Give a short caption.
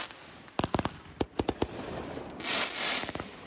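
Fireworks display.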